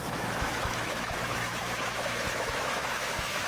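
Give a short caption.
Water rushing and splashing around a sailfish held alongside a moving boat for release.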